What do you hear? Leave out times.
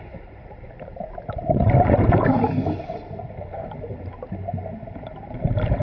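Scuba diver exhaling through a regulator underwater.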